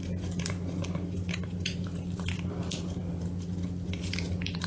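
A cat chewing a treat: a faint, irregular run of small crunching clicks, with two sharper bites about two and three seconds in.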